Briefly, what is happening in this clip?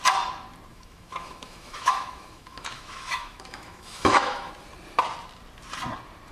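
Steel plastering trowel pressing and scraping bonding-coat plaster into a wall chase.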